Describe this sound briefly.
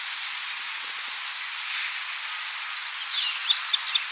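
Light rain making a steady soft hiss, with birds singing over it in short bursts of rapid trills and chirps and a few down-slurred calls.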